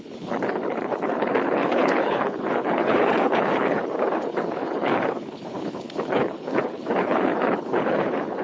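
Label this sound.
wind noise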